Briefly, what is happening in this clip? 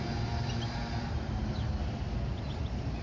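A caged European goldfinch gives short, scattered chirps over a steady low rumble of traffic.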